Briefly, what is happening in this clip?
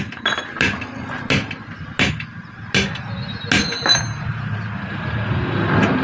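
Hammer driving steel tyre levers in at the bead of a truck tyre on its steel split-rim wheel.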